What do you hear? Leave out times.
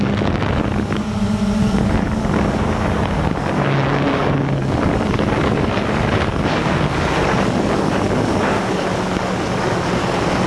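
Blade 350QX quadcopter's brushless motors and propellers whirring steadily, heard from the camera on the drone itself, with wind buffeting the microphone.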